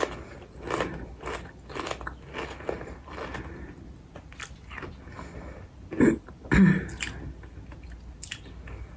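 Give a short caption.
A crisp Lay's potato chip being bitten and chewed with the mouth close to the microphone.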